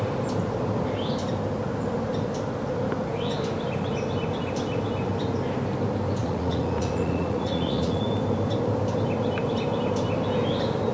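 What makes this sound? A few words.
bird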